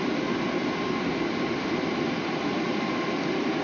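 Steady rushing wind noise over the camera's microphone, unbroken and even.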